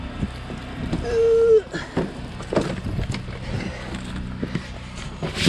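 Footsteps crunching through deep snow over the steady hum of a portable generator running, with a brief held tone about a second in. Near the end come sharp clicks and knocks as a pickup truck's door is opened.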